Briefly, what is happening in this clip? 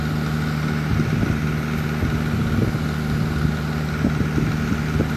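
A steady, unchanging machine hum.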